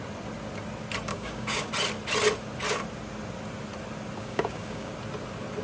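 Ratchet and 10 mm socket backing a bolt out on the engine bay: about six short ratcheting strokes in the first half, then a single sharp click, over a faint steady hum.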